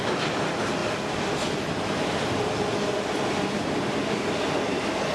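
Freight train of enclosed autorack cars passing at speed: a steady rumble and rattle of steel wheels on the rails, with the occasional click.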